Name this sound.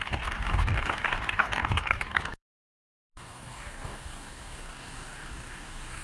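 applause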